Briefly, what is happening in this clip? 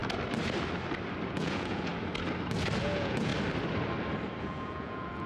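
Fireworks show: a run of separate loud bursts.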